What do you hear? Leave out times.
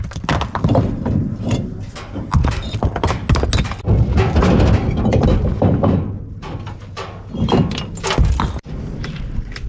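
Rough building stones being unloaded from a pickup truck's bed by hand: irregular thuds as they land on dirt ground, with knocks of stone against stone.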